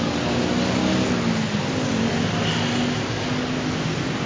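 Motorbike and scooter traffic passing on a busy street: a steady engine hum whose pitch drifts slowly as the bikes go by.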